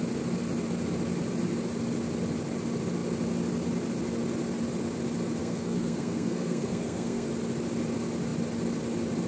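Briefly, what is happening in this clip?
Refrigeration unit of a stainless-steel commercial refrigerator running with a steady low hum and rush, unchanging throughout, as the cabinet cools down from warm.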